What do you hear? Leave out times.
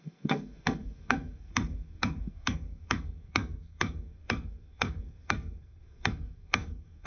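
Claw hammer striking nails into a wooden roof timber.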